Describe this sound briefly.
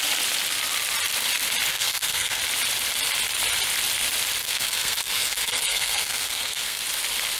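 Dakgalbi (chicken, cabbage and rice cakes in spicy sauce) sizzling in a cast-iron skillet, a steady frying hiss with scattered small pops.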